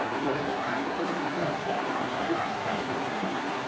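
Steady rushing of flowing stream water, an even hiss with no breaks.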